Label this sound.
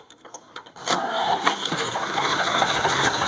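tractor engine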